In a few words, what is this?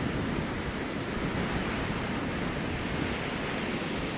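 surf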